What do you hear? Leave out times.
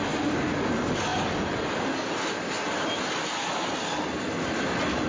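An intermodal freight train's cars rolling past close by: a steady, loud rumble of wheels on rail with repeated clicks over the rail joints and some metallic wheel squeal.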